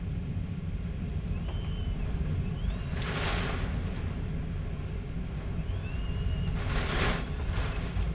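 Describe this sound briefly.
Tornado winds around a house.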